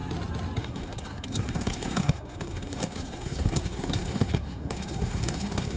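Wire balloon whisk beating whipping cream by hand in a glass bowl, in rapid, steady strokes, the wires clicking against the glass.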